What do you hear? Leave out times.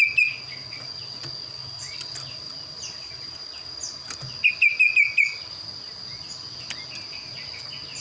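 Caged kaso-kaso bird calling.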